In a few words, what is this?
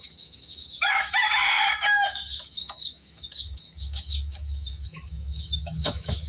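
rooster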